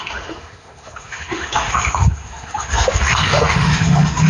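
Running stream water with close rustling and small clicks, growing louder about three seconds in, with a low steady hum underneath.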